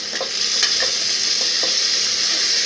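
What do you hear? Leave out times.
Chopped tomatoes sizzling as they are tipped into the fried onions in a pressure cooker.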